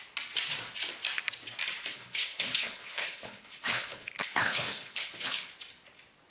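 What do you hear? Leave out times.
Two small dogs play-fighting.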